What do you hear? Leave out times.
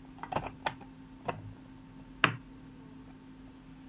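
Light, irregular clicks and taps of fingers handling a small clear acrylic enclosure.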